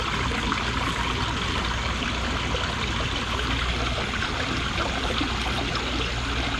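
Steady trickle of running water, with a low hum underneath.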